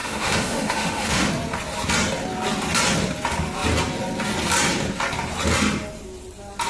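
Long-handled metal spatula scraping and knocking against a large metal cooking pot as polao is stirred, a sharp stroke roughly every second, the last about five and a half seconds in.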